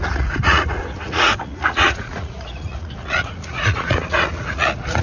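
American Bully dog panting, a run of short breathy puffs, coming quicker a few seconds in.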